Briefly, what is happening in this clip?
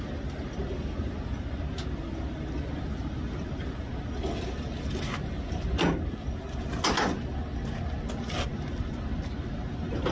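Diesel semi-truck running with a steady low rumble. Several sharp knocks or clacks break through it.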